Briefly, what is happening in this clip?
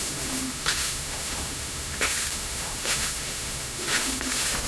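Hands kneading and squeezing mashed potato and flour in a plastic bowl.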